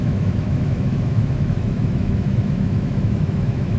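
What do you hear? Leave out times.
Towbarless aircraft pushback tug's engine running steadily.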